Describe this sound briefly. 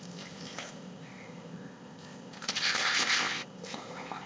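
Kitchen handling sounds: dishes and utensils clinking and knocking several times.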